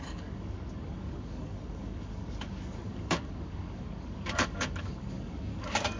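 A few sharp clicks and knocks in the second half as the ramen vending machine's hinged pick-up flap is pushed open and a bowl of ramen is lifted out, over a steady low hum.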